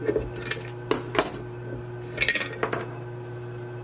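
A wrench and brass pipe fittings clinking and scraping against the metal lid of a pressure paint tank as a fitting is unscrewed: a handful of sharp clicks over the first three seconds, then only a steady low hum.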